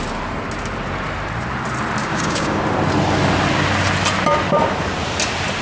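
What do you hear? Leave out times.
Road traffic passing, tyre and engine noise building and fading away.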